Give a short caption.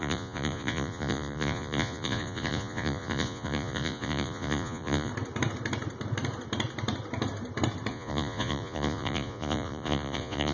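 Big Dog chopper's V-twin engine idling with an uneven pulse.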